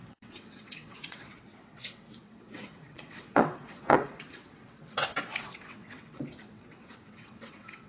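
Metal chopsticks and spoons clinking against ceramic bowls while eating: scattered light clinks, the two loudest about three and a half and four seconds in.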